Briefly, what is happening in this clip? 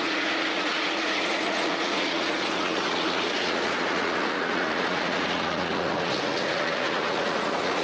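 Narrow-gauge Mallet steam locomotive (U 47) hauling a train away, heard as a loud, steady rushing roar of exhaust and steam with no distinct beat, and a faint hum underneath.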